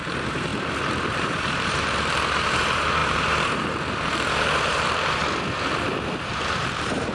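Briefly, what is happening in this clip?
County four-wheel-drive tractor's diesel engine working under load while ploughing, a steady heavy drone with only small dips in level.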